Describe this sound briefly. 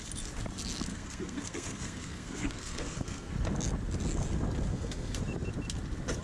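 Knocks, clicks and rattles of gear being handled on a fishing boat's deck as the landing net is picked up, over a steady low rumble.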